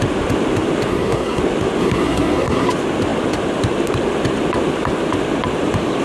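A few sharp knocks of a wooden pestle striking a small mortar: two about two and a half seconds in and four more a couple of seconds later. Under them runs a steady background hiss.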